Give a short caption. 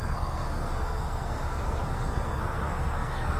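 Steady low rumble of wind buffeting the microphone.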